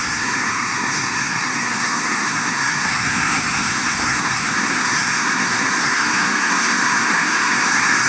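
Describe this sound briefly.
Eurocopter EC135 air-ambulance helicopter running up on the ground.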